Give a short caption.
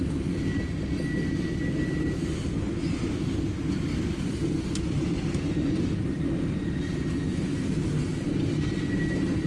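Loaded coal hopper cars of a freight train rolling slowly past with a steady low rumble.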